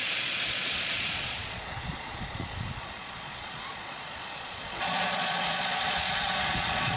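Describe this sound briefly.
Narrow-gauge steam locomotive hissing steam steadily.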